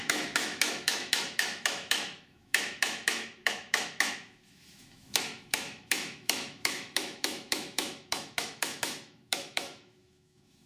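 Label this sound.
hammer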